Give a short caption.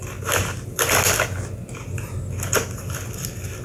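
Crinkling of a foil Doritos chip bag and crunching of tortilla chips.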